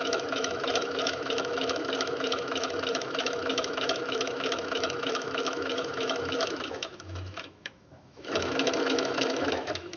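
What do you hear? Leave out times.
Domestic sewing machine stitching a quarter-inch seam through two layers of cotton fabric.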